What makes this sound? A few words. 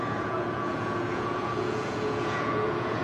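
boat engine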